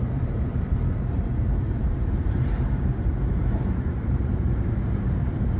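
Steady road and wind noise of a moving car heard from inside it, a constant low rumble without a break.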